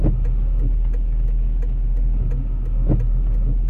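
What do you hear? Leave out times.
Inside the cabin of a Lexus LX 470.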